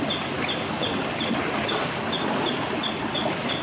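Shallow water running over rocks, a steady rush, with a faint high chirp repeating about three times a second throughout.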